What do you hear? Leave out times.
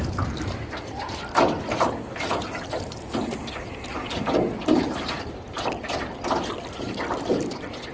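Water splashing and trickling against the hull of an aluminum canoe moving on open water, in small irregular splashes.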